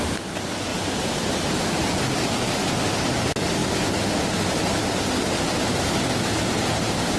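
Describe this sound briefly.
A creek waterfall running, a steady rush of falling and churning water.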